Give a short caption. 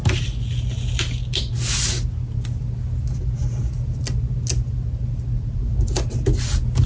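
Paper handling: the pages of a disc-bound planner and a sticker sheet rustling.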